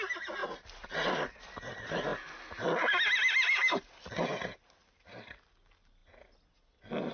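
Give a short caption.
A horse whinnying several times: long, loud neighs that rise and fall in pitch.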